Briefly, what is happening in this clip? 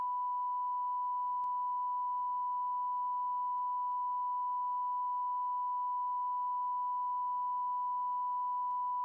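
Steady 1 kHz line-up tone played with SMPTE colour bars at the head of a videotape: one loud, unbroken pure tone at constant level.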